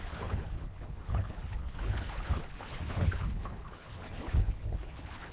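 Wind buffeting the camera's microphone in uneven gusts, a low rumble with a rushing hiss over it, of the kind heard from a boat under way on open water.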